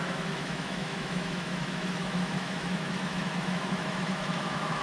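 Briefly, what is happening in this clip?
HO scale model freight train led by NYC E7 diesel locomotives, approaching along the layout.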